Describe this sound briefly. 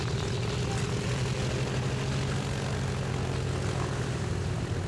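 Boeing B-29 Superfortress's four Wright R-3350 radial engines running at low taxi power: a loud, steady, deep drone with a fast, rough pulse.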